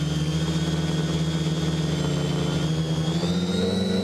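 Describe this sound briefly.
X525 quadcopter's four 1000kv brushless outrunner motors spinning 10x4.5 props in flight, a steady multi-toned hum.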